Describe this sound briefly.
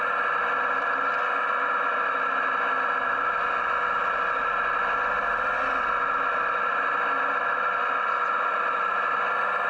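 Radio-controlled Hitachi ZX135US model excavator running while it digs and swings, picked up by a camera mounted in its cab: a steady whine with several constant tones that does not change.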